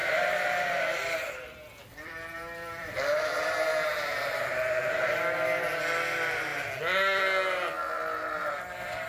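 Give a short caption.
A flock of sheep bleating over one another, many overlapping wavering baas, with a few brief lulls.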